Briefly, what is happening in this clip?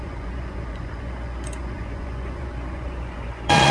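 Steady low electrical hum from the mining setup.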